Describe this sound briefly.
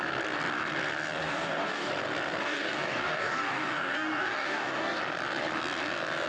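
Motocross bike engines racing, their revs rising and falling in a continuous buzz.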